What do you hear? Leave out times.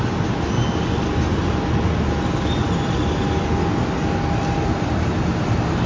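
Steady rushing background noise with a faint, steady high whine running through it. The transformer flashes make no audible bangs.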